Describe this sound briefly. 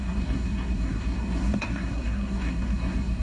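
Banana being sliced by hand, with two short knocks as slices are cut and dropped onto a plate.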